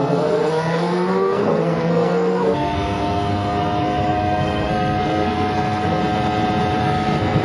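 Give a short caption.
Formula One race cars' turbocharged V6 engines at racing speed.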